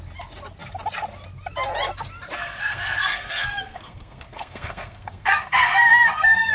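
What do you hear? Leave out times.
Buff bantam chickens.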